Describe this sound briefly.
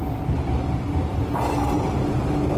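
JR 185 series electric multiple unit approaching and passing close by.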